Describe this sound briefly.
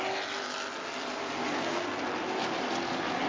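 A pack of super late model stock cars racing on an asphalt oval, their V8 engines blending into one loud, continuous drone.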